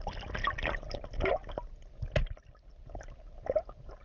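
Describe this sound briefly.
Muffled water sounds heard through an underwater camera in a shallow stream: gurgling and sloshing with scattered clicks and knocks.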